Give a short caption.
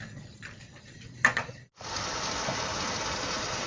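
Pot of water boiling with pasta in it. Light clicks of a steel spatula against the pot over a low hum.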